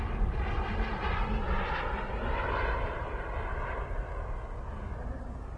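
Small gas turbine engine of a CARF Mephisto RC sport jet whining in flight, growing louder to a peak about halfway through and then fading as the jet passes and moves away.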